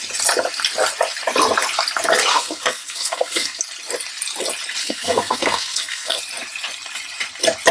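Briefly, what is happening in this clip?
Chicken, mushrooms and stir-fry vegetables sizzling in an electric skillet while a spoon stirs them, with repeated scrapes and clicks against the pan.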